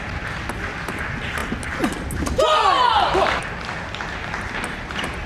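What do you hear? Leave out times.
Light clicks of a table tennis ball on bats and table.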